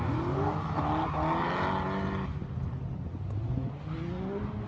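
Drift car's engine revving up and down as it slides through a corner, with tyre squeal that stops about halfway through; the engine climbs again near the end.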